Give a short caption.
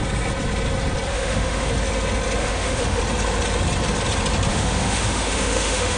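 Deutz-Fahr 7250 TTV tractor's six-cylinder diesel engine running steadily while pulling a Gaspardo precision seed drill across the field, with a steady hiss over it.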